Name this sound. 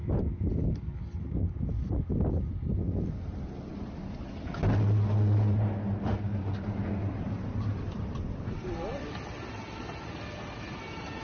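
rainstorm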